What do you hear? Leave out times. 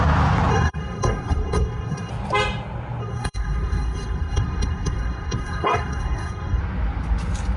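Toyota car horns honking in a series of short toots and beeps from several different cars.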